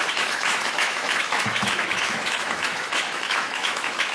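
Audience applause: many people clapping steadily after a talk.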